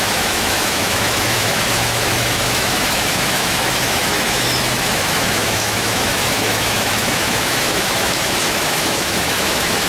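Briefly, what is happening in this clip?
Steady rain falling on tropical garden foliage, lawn and a puddled path, an even, unbroken hiss throughout.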